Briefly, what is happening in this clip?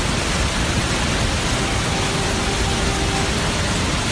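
Muddy flash-flood torrent from a cloudburst, rushing and churning over rocks as one steady, unbroken noise of water.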